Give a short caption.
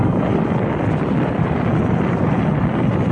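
Wind rushing over the camera microphone and tyre noise as a Nami electric scooter pulls away and rides at about 25 mph: a steady, dense rush that starts abruptly.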